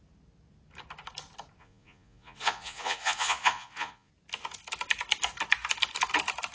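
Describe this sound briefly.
Typing on a typewriter-style mechanical keyboard with round retro keycaps.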